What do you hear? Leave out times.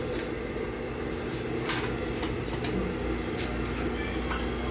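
Four-thread Siruba 747 industrial overlock machine running, with a steady motor hum and a few light clicks, sewing a test seam along a scrap of cloth just after being freshly threaded.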